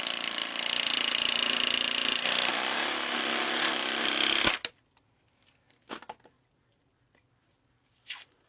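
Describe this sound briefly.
Green Bosch electric reciprocating saw cutting through a piece of ostrich leg.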